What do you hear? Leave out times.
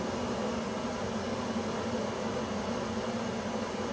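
Hand-held gas torch flame burning with a steady rush as it heats metal on a firebrick hearth.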